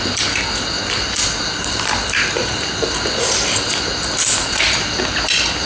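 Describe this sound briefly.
Chopsticks clicking and clinking against a metal serving tray and ceramic plates in irregular taps.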